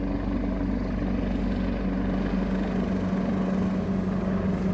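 Helicopter flying low overhead, its rotor and engine giving a loud, steady drone with a low hum.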